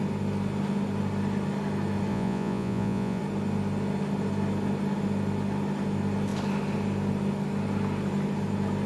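Steady low electrical hum with a slow, even throb about one and a half times a second, and a single short click near the end.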